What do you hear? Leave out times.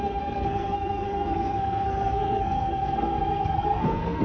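Electric train's motor whine.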